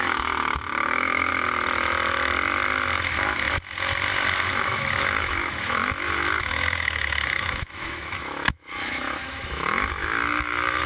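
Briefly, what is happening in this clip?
Race quad engine revving hard at racing speed, its pitch rising and falling as it runs through the gears.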